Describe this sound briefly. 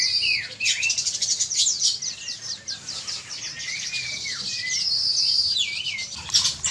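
Many small birds chirping and twittering, rapid high chirps overlapping with slurred falling calls.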